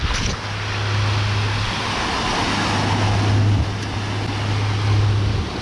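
Surf breaking and washing up a sandy beach, with a steady low rumble of wind on the microphone.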